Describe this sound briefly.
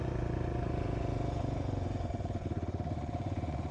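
Sport ATV's single-cylinder engine running close by.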